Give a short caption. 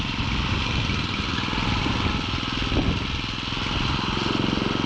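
Small gas-engine garden tiller running under load as its tines churn soil, the engine speed rising and falling several times.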